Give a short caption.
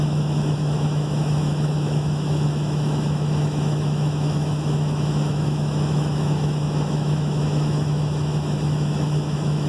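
Steady, unchanging drone of ship engines and machinery: a low hum with a constant rushing noise over it.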